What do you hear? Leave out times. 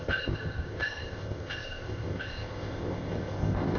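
Bilevel commuter train rolling past the platform.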